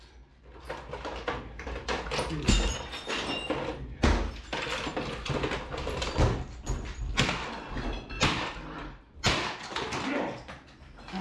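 A metal baseball bat repeatedly smashing a white plastic household appliance: a rapid series of hard blows, one or two a second, with plastic cracking and pieces clattering.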